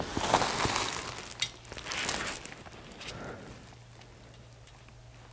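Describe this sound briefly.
Rustling and handling noise from gloved hands and a shop towel as a telescoping gauge is worked into an engine cylinder bore, with a few small metal clicks.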